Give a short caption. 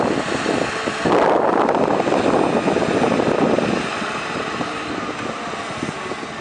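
CAT 320D hydraulic excavator working, its diesel engine and hydraulics droning steadily with a faint whine. Louder, rougher spells come and go as the bucket digs and loads soil.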